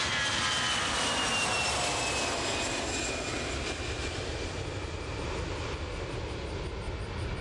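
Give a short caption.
Airbus A320-200 jet airliner taking off at takeoff thrust.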